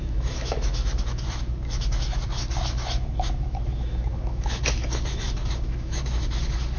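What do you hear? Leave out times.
Felt-tip marker scratching across a canvas in short strokes as a signature is written, with a few small clicks, over a steady low hum.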